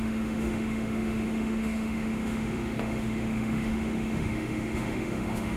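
A steady low mechanical hum, an engine or motor running evenly without change.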